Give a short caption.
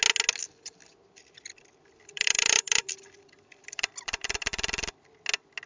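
Metalworking on steel strip in the workshop: about a dozen loud bursts of metal noise.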